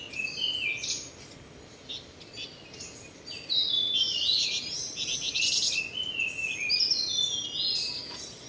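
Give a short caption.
Small birds chirping and twittering, many short quick notes throughout.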